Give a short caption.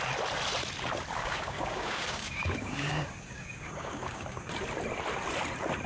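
Water splashing and churning as a hooked snook thrashes at the surface beside a kayak.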